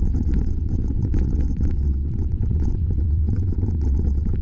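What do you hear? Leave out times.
Steady rumble of wind and tyre noise on a bicycle-mounted camera's microphone while riding a rough trail, with small rattles and knocks throughout.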